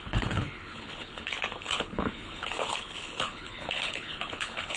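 Clear plastic packaging bag crinkling in irregular crackles as a child's hands pull and tear it open.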